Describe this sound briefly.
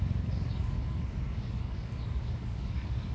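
Steady low outdoor rumble, with a few faint, short bird chirps high above it.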